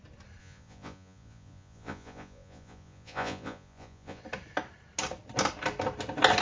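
Irregular light clicks and clinks of parts being handled: sparse at first, then in quick clusters, ending in a dense rattle near the end.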